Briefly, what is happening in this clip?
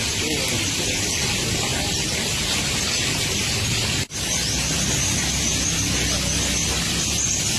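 Outdoor ambience: steady background noise with small birds chirping high and often.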